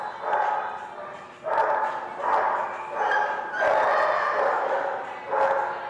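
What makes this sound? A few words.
dog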